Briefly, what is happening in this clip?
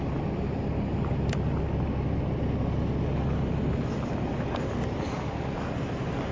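Full-size pickup truck's engine idling steadily, a constant low hum.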